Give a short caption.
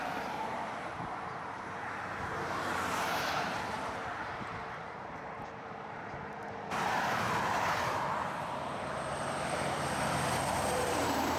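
Heavy articulated trucks, among them a Scania car transporter and a Volvo FH tanker, climbing a long uphill grade under load and passing one after another. Each diesel engine and its tyres swell up and fall away, the engine note dropping in pitch as the truck goes by.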